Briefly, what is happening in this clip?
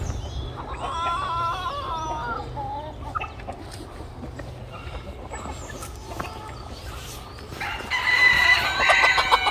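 Roosters crowing.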